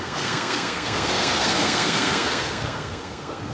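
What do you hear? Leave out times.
Sea waves breaking and washing up the beach.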